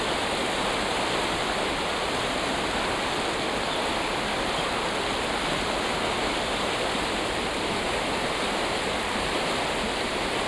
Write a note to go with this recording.
Stream sound, On the bridge, Bird cry